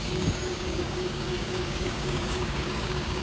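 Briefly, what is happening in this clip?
Heavy rain hissing on the street with traffic passing on the wet road.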